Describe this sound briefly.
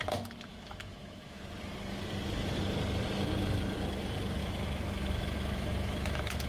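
Car engine idling as a tyre rolls slowly over plastic toys.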